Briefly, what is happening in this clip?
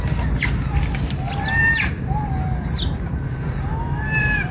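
A string of short animal calls: several high, fast-falling whistles and lower meow-like pitched calls, some in quick pairs.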